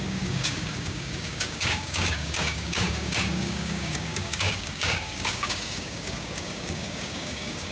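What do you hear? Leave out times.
Steady hiss and low hum of a busy roadside food stall.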